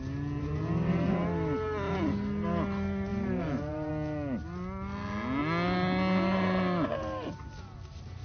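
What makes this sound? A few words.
calf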